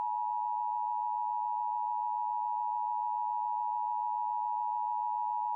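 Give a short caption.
Emergency Alert System alert opening: three short bursts of harsh, screeching SAME header data, the first already under way.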